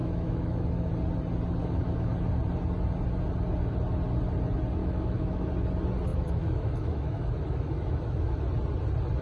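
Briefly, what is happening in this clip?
Audi 80 B4's 2.0-litre four-cylinder engine pulling hard under full acceleration, heard from inside the cabin over road and wind rumble. The engine note climbs slowly and steadily.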